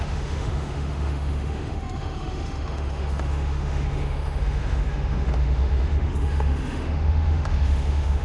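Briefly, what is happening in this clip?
Street traffic: a motor vehicle engine running, a steady low rumble with a faint hum.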